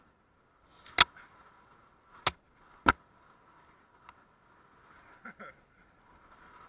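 Sharp knocks and clicks from a bicycle and its camera mount being ridden over a paved path: three loud ones in the first half, a lighter one and a soft double rattle later, over faint steady running noise.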